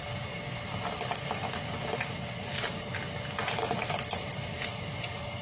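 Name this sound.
boiling broth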